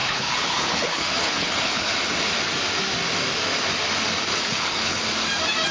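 Backhoe loader's diesel engine running steadily close by, heard as a dense, even mechanical noise.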